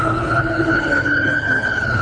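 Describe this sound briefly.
Ambulance siren on a slow wail: the tone climbs quickly.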